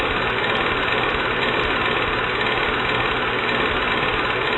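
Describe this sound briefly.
Old film projector running: a steady mechanical whir that does not change.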